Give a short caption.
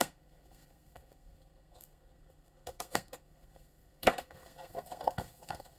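A blade cutting along the sealed edges of a cardboard shipping box.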